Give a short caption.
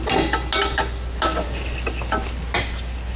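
Steel U-bolts and their hardware clinking and rattling against the rear axle and leaf spring as they are fitted by hand.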